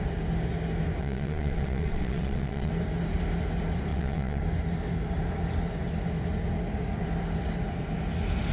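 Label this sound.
diesel locomotive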